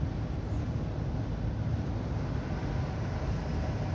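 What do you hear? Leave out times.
Steady engine and tyre noise of a road vehicle being driven, a continuous low rumble with no sudden events.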